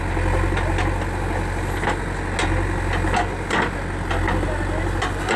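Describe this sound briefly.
JCB 3DX backhoe loader's diesel engine running with a steady low hum while the backhoe arm digs, with frequent sharp knocks and clanks at irregular intervals.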